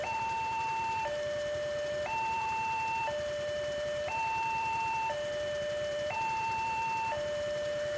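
Railway level crossing warning siren sounding from its horn loudspeaker: a steady two-tone signal, alternating between a low and a high tone, each held for about a second.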